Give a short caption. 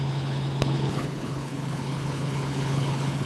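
Small helicopter in flight, heard from inside the cabin: a steady drone of rotor and engine with a strong, unchanging low hum.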